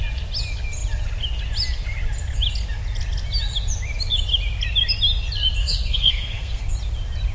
Berlin, Buch, Mittelbruch / Torfstich - wetland, nature reserve
05:00 Berlin, Buch, Mittelbruch / Torfstich 1